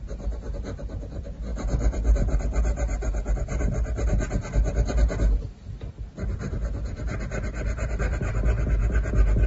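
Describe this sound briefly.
Coloured pencil shading on sketchbook paper: quick back-and-forth strokes in long runs.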